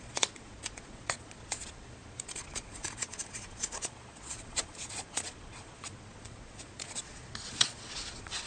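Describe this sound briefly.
Folded origami paper crinkling and rustling in the fingers as it is creased and shaped, in faint, irregular short crackles.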